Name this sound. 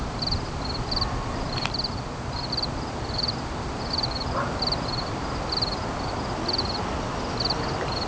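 insect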